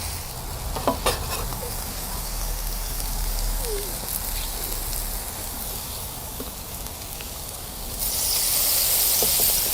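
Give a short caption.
Birria beef and corn tortillas sizzling steadily on a hot Cuisinart 360 XL flat-top griddle, with a few sharp taps of a metal spatula on the steel.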